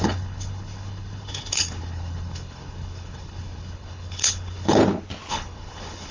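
Scissors snipping through fabric ribbon a few times with short, sharp cuts, the loudest about five seconds in: ribbon ends being cut into V-shaped dovetails.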